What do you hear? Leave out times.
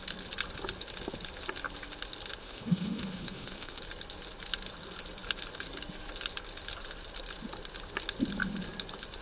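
Underwater ambience heard through a submerged camera.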